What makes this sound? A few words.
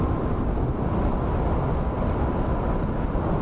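motorcycle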